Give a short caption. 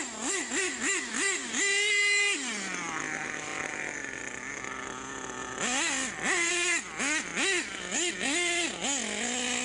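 Small two-stroke nitro engine of an HPI Savage X 4.6 RC monster truck, revving up and falling back again and again as it is driven: many quick throttle blips, with a few longer runs held at high revs.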